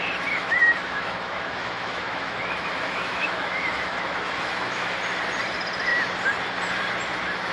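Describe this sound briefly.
Boat engine running with a steady low hum over the rush of water.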